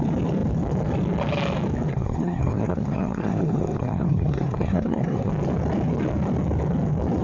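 Jet engines of a Boeing 737, heard from inside the passenger cabin while the plane climbs after takeoff: a steady, loud rush of engine and airflow noise.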